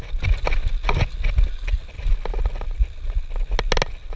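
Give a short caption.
Mountain bike being ridden over a rough dirt trail: tyres rolling on the ground with frequent sharp clatters and knocks from the bike over bumps, under a heavy rumble of wind on the microphone.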